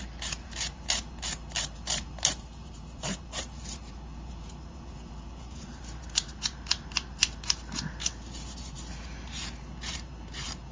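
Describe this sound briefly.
A hand nail file rasping over acrylic nails, shaping them.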